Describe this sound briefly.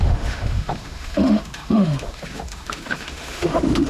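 Wind rumbling on the microphone and water moving around a small open fishing boat at sea.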